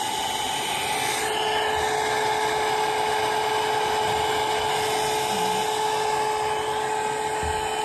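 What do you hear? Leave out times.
Handheld hair dryer blowing steadily with a motor whine.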